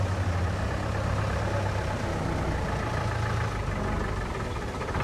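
Ebro B45 truck engine idling steadily.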